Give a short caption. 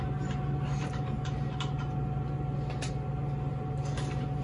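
Irregular light clicks and taps of metal parts being handled by hand at an e-bike's rear axle and chain while refitting the wheel, over a steady low hum.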